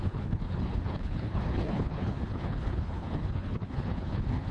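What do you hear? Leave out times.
Heavy wind rushing over the microphone of a motorcycle at road speed, with the steady drone of its engine underneath.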